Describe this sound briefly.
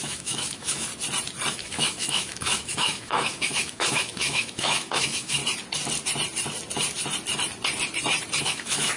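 Stone pestle grinding garlic, coriander seed and candlenut with salt in an earthenware mortar: a fast, continuous run of gritty scrapes and light knocks, with a few sharper ticks.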